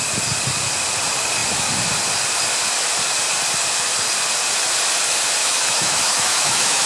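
Steady outdoor background hiss with a faint thin high tone running through it, and soft low rumbles of wind on the microphone just after the start and again near the end.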